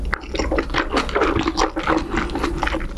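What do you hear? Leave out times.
Close-miked wet chewing and slurping of doenjang stew with beef rib and chewy bunmoja (sweet potato starch balls), going on with hardly a break.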